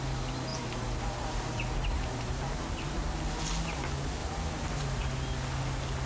stere-atmo-schoeps-m-s-village
outdoors village Bulgaria